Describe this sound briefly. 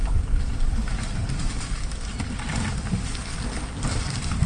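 Leaves and twigs of a broken acacia branch rustling and crackling as a bull elephant pulls at the foliage with its trunk and eats, with a few louder bursts of rustling.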